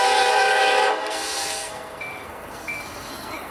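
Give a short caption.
Kansas City Southern diesel locomotive's air horn sounding the standard grade-crossing signal: long, long, short, long. The passing train's wheel and running noise carries on between the blasts and after them.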